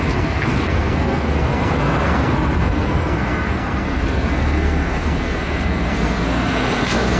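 City street traffic noise: a steady rumble of vehicles passing, with a few sharp clicks near the end.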